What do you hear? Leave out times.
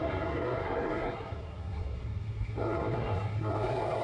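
Amtrak passenger train led by GE P42DC locomotive 130 passing at speed, sounding its multi-tone horn in a long blast, a short one.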